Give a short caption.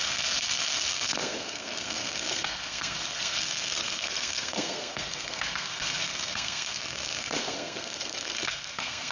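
Fireworks display.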